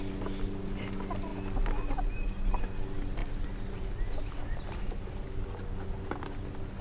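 Hens clucking around a Great Pyrenees puppy, with scattered small clicks and scrapes as the puppy licks and chews inside a red plastic container, under a steady low hum. A louder low drone starts near the end.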